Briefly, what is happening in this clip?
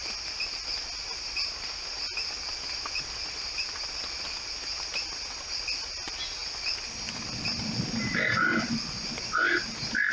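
Eurasian wryneck singing.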